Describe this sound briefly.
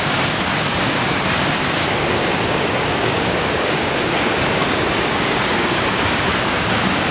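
Steady rushing of a mountain river's whitewater rapids and waterfall.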